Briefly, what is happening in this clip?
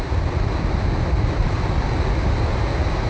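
Ocean surf breaking and washing up a beach in a steady rush, with heavy low wind rumble on the microphone.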